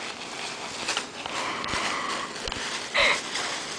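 Tissue paper rustling and crinkling softly as hands pull it out of a cardboard gift box, with a few faint clicks and a short, louder burst of noise about three seconds in.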